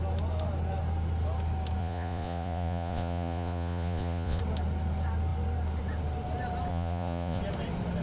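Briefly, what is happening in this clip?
Bus engine and drivetrain heard from inside the cabin while driving: a steady low drone with a thinner whine above it that drifts slowly in pitch.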